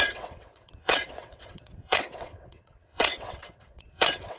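FN 509C Tactical 9mm pistol firing five single shots, about one a second.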